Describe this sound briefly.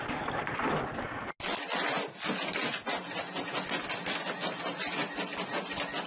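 Printers feeding paper out. First an office multifunction printer runs with a steady machine noise. After a sudden cut, an inkjet printer works with quick, irregular clicks and paper rubbing.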